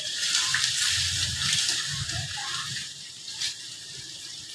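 Rat meat marinated in salt, lemongrass and chili sizzling as it fries in an open pot. The sizzle eases off after about three seconds, and there is a single click about three and a half seconds in.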